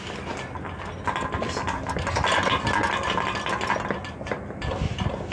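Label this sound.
clatter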